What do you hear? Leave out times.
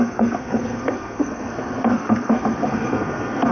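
Irregular light knocks and clicks as a sewer inspection camera's push cable is fed by hand into a 4-inch cast iron drain line, over a faint steady hiss.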